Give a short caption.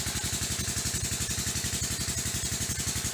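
A small engine running steadily at idle, with a rapid, even low pulsing, over the hiss of a flowing stream.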